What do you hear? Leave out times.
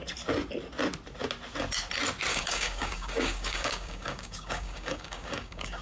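A person chewing mouthfuls of hard clear ice.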